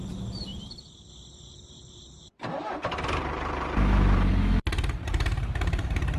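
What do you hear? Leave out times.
Birds chirping over and over.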